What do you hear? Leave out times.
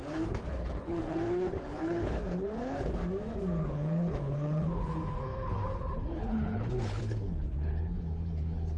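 Nissan Skyline drift car's engine revving up and dropping again and again with tyre squeal as it drifts.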